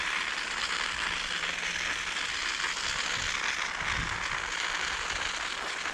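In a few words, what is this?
wind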